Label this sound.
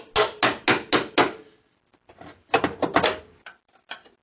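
hammer and chisel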